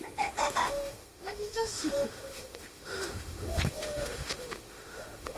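Indistinct high-pitched voices of a child and women talking, with a single sharp click about three and a half seconds in.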